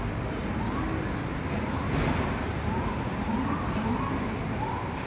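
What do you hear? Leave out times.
Steady city street traffic noise.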